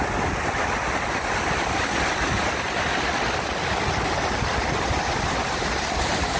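Ocean surf breaking and washing up a sandy beach: a continuous, even roar of waves with no single break standing out.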